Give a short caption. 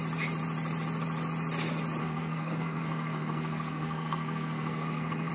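Diesel engine of the recovery vehicle running at a steady speed as it drags the dead-tracked excavator out on a cable.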